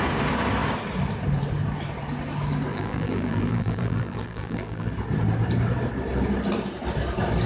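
Serval kitten eating raw chicken neck: wet smacking and chewing with many irregular clicks as it works the meat and bone.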